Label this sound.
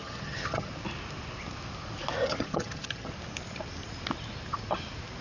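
ladle and wok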